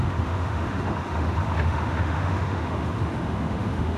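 Steady low rumble of city traffic, with no single vehicle standing out.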